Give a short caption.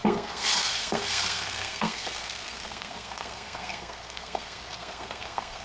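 Ground meat and diced potatoes frying in a hot clay cazuela as sliced onion is scraped in and stirred with a wooden spoon: a steady sizzle that swells now and then, with scattered knocks of the spoon against the pot.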